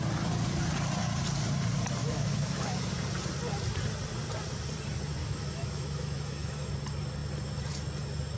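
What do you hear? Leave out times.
A motor vehicle's engine running close by.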